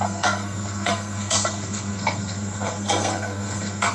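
About seven sharp clicks at uneven intervals, roughly one every half second to a second, over a low steady hum.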